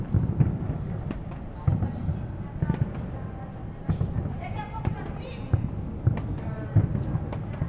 gomes freire, Lisbon, new year 2011
fireworks, people yelling, new year 2011, Lisbon
1 January 2011, 00:02